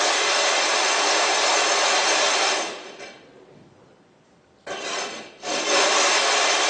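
A sharpening stone being scrubbed in circles on coarse silicon carbide lapping grit on a sheet of plate glass, a loud, steady gritty grinding as the stone is flattened. It stops about two and a half seconds in, a short scrape comes about two seconds later, then the grinding starts again.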